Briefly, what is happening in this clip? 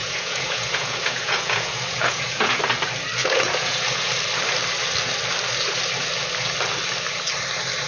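Sautéed garlic, onion and tomato sizzling faintly in a metal pot while fresh green mussels in their shells are put in.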